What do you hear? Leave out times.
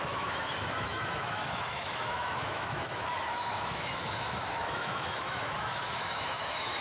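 Volleyball rally in a big hall: the ball being struck and sneakers squeaking on the court in many short chirps, over a steady din of spectators' voices.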